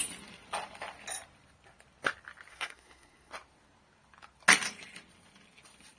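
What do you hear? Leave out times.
Scattered clinks, clicks and knocks of small metal drill bits and a plastic bit box being handled and set down on a workbench.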